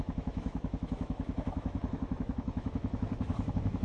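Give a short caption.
Dual-sport motorcycle engine running steadily under way, its firing pulses even and unbroken with little change in speed.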